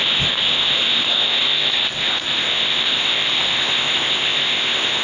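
Steady rush of flowing stream water, with a couple of sharp clicks about two seconds in.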